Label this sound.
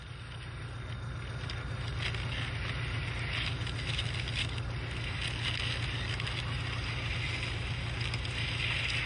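vehicle engine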